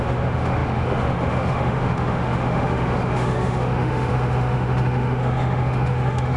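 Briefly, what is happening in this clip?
Cabin sound of a LiAZ-5250 intercity bus driving at motorway speed: steady engine drone over tyre and road noise, with a faint whine.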